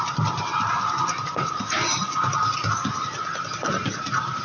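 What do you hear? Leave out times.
Hands knocking back risen yeast dough, fingertips pressing and patting into it to push out the fermentation gas: faint, soft, irregular pats with a few sharper taps.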